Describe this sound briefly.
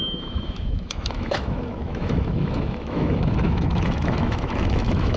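Mountain bike rolling over a stony dirt trail.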